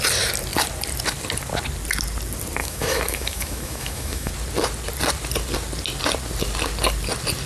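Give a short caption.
Close-miked eating sounds: chewing and mouth clicks while eating spicy shrimp and rice by hand, with sticky squishes of fingers working the rice. Many small sharp clicks run through it.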